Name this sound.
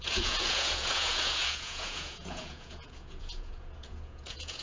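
foil wrapper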